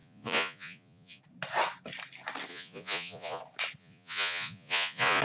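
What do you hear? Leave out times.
Hands handling a hockey card box and its cards: short clicks, taps and scrapes of the lid and packaging as it is opened and the cards are lifted out.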